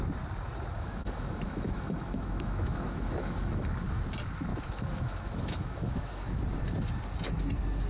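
Snowcat engine running steadily with wind buffeting the microphone, and a few short knocks as boots climb the metal steps into the cab.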